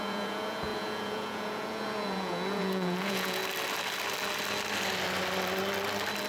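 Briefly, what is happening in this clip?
Bissell upright vacuum cleaner running steadily with a brushroll on carpet.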